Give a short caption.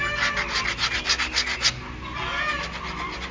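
Emery sandpaper rubbed back and forth by hand along a white needlefish lure blank, in several short runs of quick rasping strokes.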